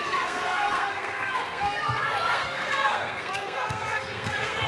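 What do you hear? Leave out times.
Basketball arena sound during live play: a basketball being dribbled on the hardwood court, sneakers squeaking, and crowd and player voices calling out in the background.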